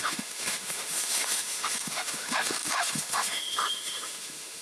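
Portuguese water dog galloping on grass: a run of quick, uneven paw thuds that comes in strongest in the second half before fading.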